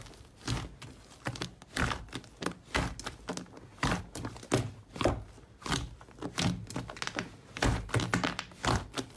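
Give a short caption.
Hands squeezing and pressing slime: a dense run of sticky crackles, clicks and squelches.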